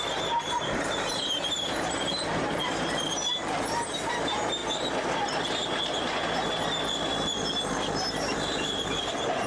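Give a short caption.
Crawler tractor running steadily under load while pulling a plough, with a high metallic squeal from its tracks coming and going.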